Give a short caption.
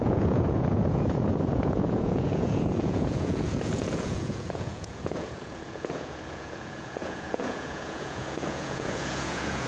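Vehicle driving.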